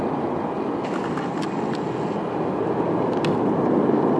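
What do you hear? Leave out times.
A Boeing 747-400 freighter's four jet engines at takeoff power as the aircraft climbs away.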